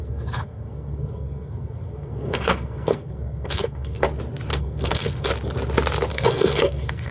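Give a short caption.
Rustling, crinkling and light clicks of hands handling Sony CycleEnergy plastic power banks.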